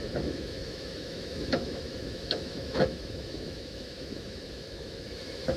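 A handful of short, sharp clicks and knocks of small parts and tools being handled during a hydraulic cylinder repair, the loudest about two and a half seconds in, over steady background noise.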